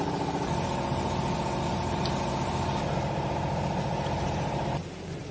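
Motor-driven pump on the baling line running steadily, with a hum and a fast, even pulsing, then cutting off suddenly about five seconds in.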